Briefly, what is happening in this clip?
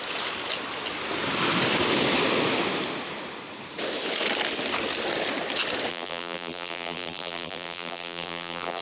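Small waves breaking and washing over a cobble-and-pebble beach, with stones clicking and rattling throughout.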